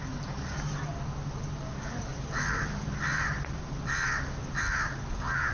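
A crow cawing over and over: a series of six short, harsh caws, evenly spaced about two-thirds of a second apart, beginning about two and a half seconds in.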